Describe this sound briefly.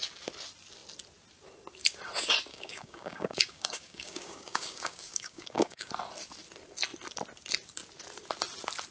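Close-miked eating sounds: a metal spoon scooping and clicking against a plastic tub of soft cream cake, and wet mouth sounds as the cake is eaten, coming as irregular clicks and smacks.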